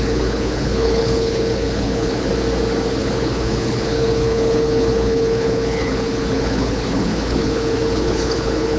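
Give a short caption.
Paccar MX-13 12.9-litre inline-six diesel engine running at a steady speed, with a steady whine sounding over the engine's running.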